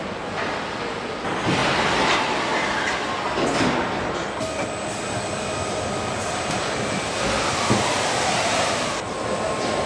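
Car assembly-line machinery at the body-and-chassis marriage station: automated carriers and fixtures running with a steady mechanical rumble and hiss, with a few sharp metal clanks.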